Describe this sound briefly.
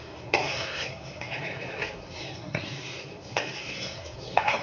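Spatula scraping the last of the cake batter out of a mixing bowl: a string of short, irregular scrapes and light knocks against the bowl.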